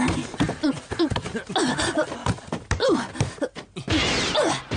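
Boys' voices in short shouts and laughs during a football kickabout, with a few sharp thuds of the ball being kicked.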